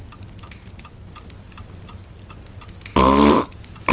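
A young girl makes two short, low, throaty noises with her voice, the first about three seconds in and the second near the end. They are a silly sound made in place of whistling. Faint, regular ticking comes before them.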